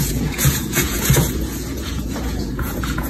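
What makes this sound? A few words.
plastic wrap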